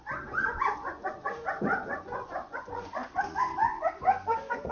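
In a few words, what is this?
puppies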